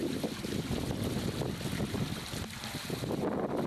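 Wind buffeting the microphone over water rushing past the hulls of a small sailing catamaran under way.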